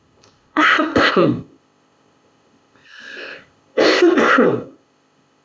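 A man coughing: two short bouts of two coughs each, about half a second in and again about three and a half seconds in, the second bout louder.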